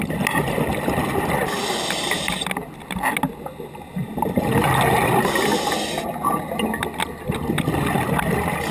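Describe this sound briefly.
Scuba diver breathing through a regulator underwater.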